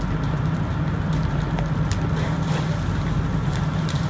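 Steady low rumble of fire engines running at the scene, with faint scattered crackles and pops from the fire.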